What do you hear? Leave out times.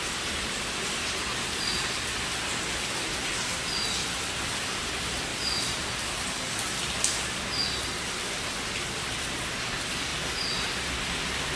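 Steady rain falling into a courtyard pool and onto paving.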